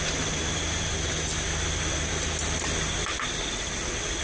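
A few light clicks and knocks of handling, over a steady low hum that stops about two-thirds of the way through. A constant high-pitched chorus of night insects runs underneath.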